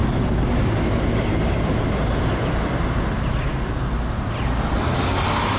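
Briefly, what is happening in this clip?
Road traffic: a large tour coach drives past with a steady low engine hum.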